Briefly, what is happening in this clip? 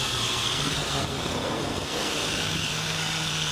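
Quadcopter drone's electric motors and propellers whining close to the microphone, their pitch rising and falling as the drone descends to the ground.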